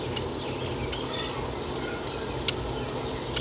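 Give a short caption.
Small birds giving short, sharp chip notes, scattered and irregular.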